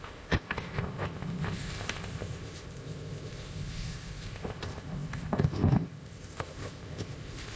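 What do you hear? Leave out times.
Onions knocking and rustling in a mesh sack as it is handled and filled.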